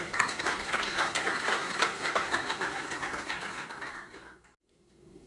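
Audience applauding, fading and then cutting off suddenly about four and a half seconds in, leaving only faint room hum.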